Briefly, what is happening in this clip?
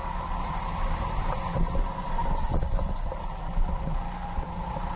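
A go-kart's motor heard onboard while lapping.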